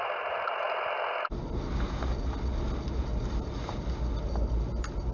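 VHF radio-telemetry receiver hissing with static, with short faint beeps from a radio collar a little under a second apart. A little under one and a half seconds in it cuts off abruptly to a steady low rumble of wind and road noise from a moving vehicle.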